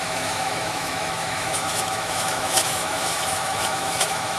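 A steady mechanical hum holding several pitched tones, with a few faint short ticks over it.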